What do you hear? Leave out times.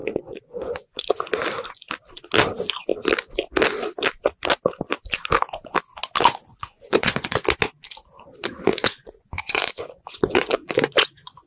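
Biting and chewing chocolate-coated ice cream bars on sticks: the hard frozen coating cracks and crunches in quick runs of crisp crackles, with softer chewing sounds between bites.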